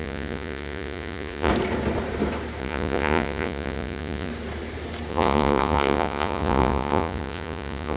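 A person eating: a spoon and chopsticks click and scrape against a plastic rice container and bowls, with chewing in between. The loudest is a cluster of clatter about five seconds in, over a steady low hum.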